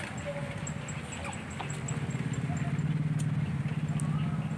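An engine running some way off, a steady low hum that grows louder toward the middle and then eases, with a few faint high chirps over it.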